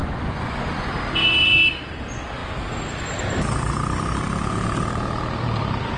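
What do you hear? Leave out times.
Ride on a motor scooter: its small engine running under steady road and wind noise on the microphone.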